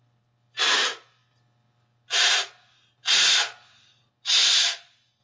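Four short, loud puffs of breath blown into a small blower fan held close to the mouth, about a second or so apart.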